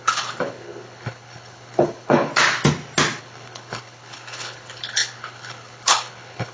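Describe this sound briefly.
Eggs being cracked into a jug of batter, heard as clusters of sharp knocks, two of them loud.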